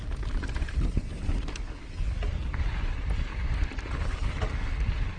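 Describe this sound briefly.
Mountain bike rolling fast down rocky dirt singletrack: tyres on dirt and gravel under a heavy rumble of wind on the microphone, with scattered clicks and knocks as the bike rattles over rocks.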